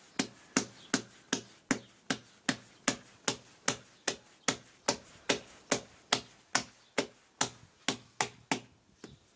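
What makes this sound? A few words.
dough slapping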